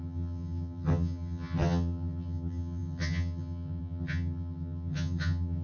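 Kitchen clatter: a handful of short sharp knocks and clicks, the loudest about one and a half seconds in, over a steady low hum.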